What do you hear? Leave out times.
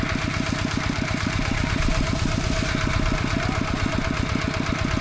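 Farm tractor's diesel engine running steadily with an even, rapid thudding beat.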